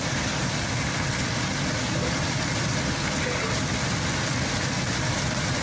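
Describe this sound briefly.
Sliced meat with garlic sizzling steadily in a hot nonstick wok.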